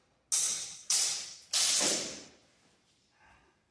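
Steel longsword blades clashing three times in quick succession, about half a second apart, each clash ringing and dying away; the last rings longest.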